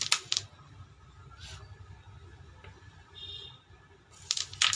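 Carrom striker flicked into Siscaa Sure Slam carrom coins: a quick run of sharp clicks and clacks as the striker and coins knock together and off the board's frame. It happens twice, right at the start and again about four seconds in, with a faint single click in between.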